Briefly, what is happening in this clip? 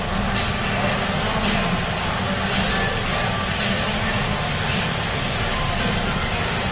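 Steady low rumbling background noise with no distinct events.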